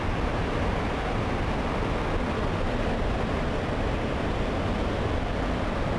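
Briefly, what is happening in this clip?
Large multi-tiered waterfall in heavy flow: a steady, low rushing of falling water with no breaks.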